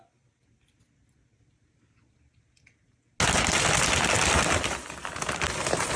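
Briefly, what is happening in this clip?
A run of household sounds.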